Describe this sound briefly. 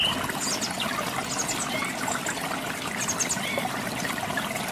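A waterfall runs steadily.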